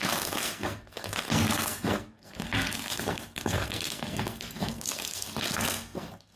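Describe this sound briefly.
Crunchy slime with small beads mixed in, kneaded and squeezed by hand.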